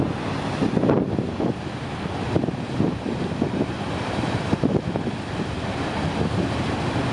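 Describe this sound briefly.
Wind buffeting the microphone on the open stern of a ferry under way, over a steady low rumble of the moving boat and the rush of its churning wake.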